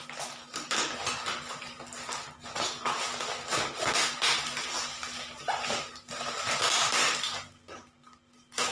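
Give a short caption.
Parcel packaging being opened by hand.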